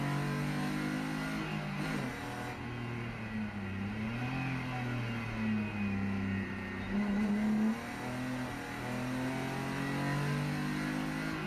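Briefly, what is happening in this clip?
BMW E30's M50 straight-six engine heard from inside the cabin at full effort on track, its pitch climbing under acceleration and falling back again and again, with a few sharp drops at gear changes and braking.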